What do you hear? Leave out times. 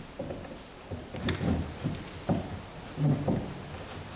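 Irregular metal clunks and knocks from a slide-hammer hub puller and the old front wheel hub bearing it is drawing out of the steering knuckle, the bearing coming free. The knocks come unevenly.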